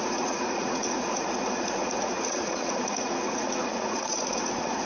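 Steady hiss of a moving vehicle heard from inside it, with faint steady tones and light scattered rattles.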